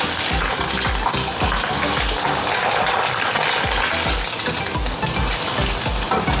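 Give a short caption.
Hot oil sizzling steadily as a fingermark bream fillet, scales left on, deep-fries in a pot while hot oil is spooned over it.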